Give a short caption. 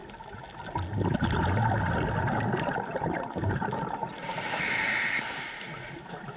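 A scuba diver breathing through a regulator: a hiss on each inhale.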